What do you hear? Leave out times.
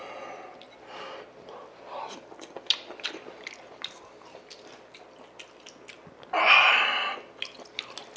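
A man eating sundaeguk (pork offal and blood sausage soup) close to the microphone.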